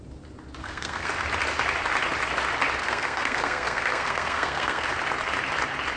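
Audience applauding, beginning about a second in and dying away near the end.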